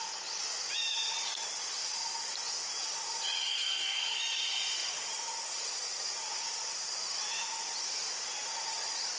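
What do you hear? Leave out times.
Outdoor ambience: a steady high hiss with birds chirping on and off, and a faint note repeating at an even pace underneath.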